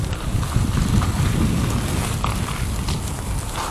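Electric bike rolling over a rough dirt-and-gravel path: a low rumble with frequent small irregular knocks and rattles from the tyres and bike.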